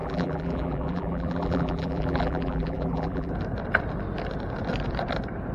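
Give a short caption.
Wind rushing over the microphone of a camera on a moving bicycle, with scattered ticks and rattles from the bike rolling over the pavement.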